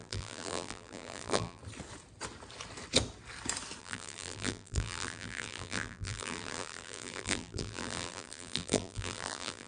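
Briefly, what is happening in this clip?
Glossy slime being squeezed, stretched and folded by hand with clay, foam beads and glitter mixed in: sticky, crinkly tearing sounds with irregular small crackles and clicks throughout.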